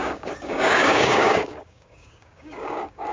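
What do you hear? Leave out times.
RC scale crawler truck climbing rough sandstone in stop-start throttle bursts: drivetrain whirring and tyres scrabbling and scraping on the rock.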